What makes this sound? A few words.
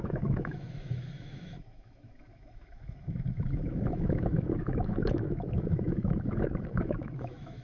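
scuba regulator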